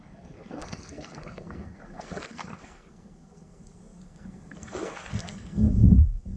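Kayak paddle blades dipping and splashing in calm river water, a few strokes about a second or two apart, with water dripping. Louder low rumbles near the end.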